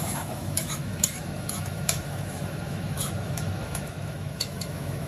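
A spoon clicking and scraping against a metal kadhai as a thick tomato masala is stirred, in irregular light taps, over a steady low hum.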